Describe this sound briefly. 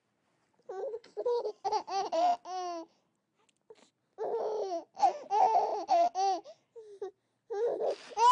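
A 10-month-old baby laughing in repeated bouts of giggles, separated by short pauses, with a couple of high squeals among them.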